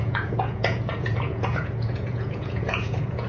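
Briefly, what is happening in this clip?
Toy poodle puppy eating dry kibble from a stainless steel bowl: many quick, irregular crunches and clicks of food and teeth against the metal. A steady air-conditioner hum runs underneath.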